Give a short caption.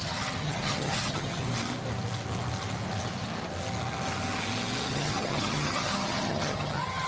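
Several demolition derby cars' engines running and revving together, with repeated knocks and crunches of metal as the cars ram one another. Crowd voices are mixed in.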